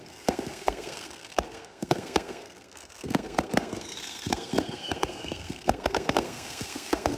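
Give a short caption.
Aerial fireworks display: a continuous, rapid barrage of shell bursts, bangs and crackling.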